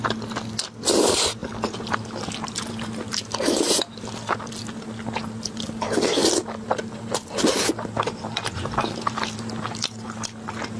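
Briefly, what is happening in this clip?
Close-miked eating sounds: a person slurping and chewing spicy food.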